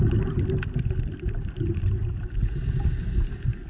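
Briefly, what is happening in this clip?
A scuba diver breathing through a regulator, heard underwater.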